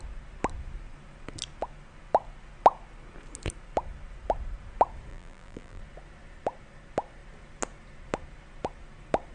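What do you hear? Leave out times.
Mouth sounds made close to the microphone.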